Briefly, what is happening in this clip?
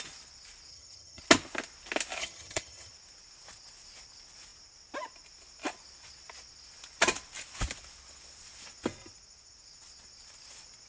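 Oil palm fronds being chopped with a blade.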